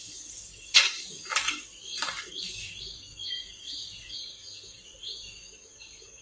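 Three light knocks as fried snack pieces are set down on a plate, followed by a run of faint bird chirps, about two a second.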